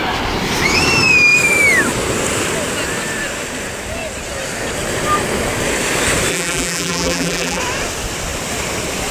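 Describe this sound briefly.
Sea surf breaking and washing up a sandy beach.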